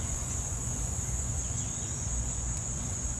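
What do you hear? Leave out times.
A steady, high-pitched trill from insects, unbroken throughout, over a low rumble of wind or handling on the microphone, with a few faint short chirps.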